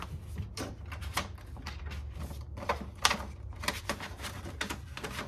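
Sublimation roll paper being handled and fed into the printer's roll slot: irregular paper rustling with light clicks and taps against the printer's plastic, over a steady low hum.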